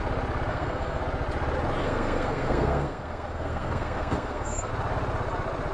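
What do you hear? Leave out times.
Motorcycle engine running at low speed, its low, rapid firing pulse close to the microphone, with people's chatter around it.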